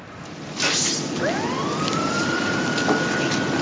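A siren rising in pitch, then holding one steady note, over steady outdoor traffic noise, with a brief whoosh about a second in.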